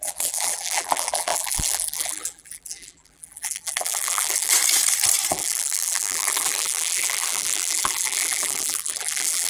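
Plastic shrink-wrap being torn open and peeled off a Blu-ray case: crinkling with a sharp click about one and a half seconds in. After a brief lull the crinkling resumes and carries on densely.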